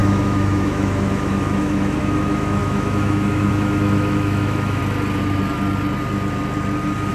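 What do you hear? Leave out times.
Commercial Bobcat zero-turn mower running with its deck engaged while mowing, a steady engine drone that slowly fades as the mower moves away.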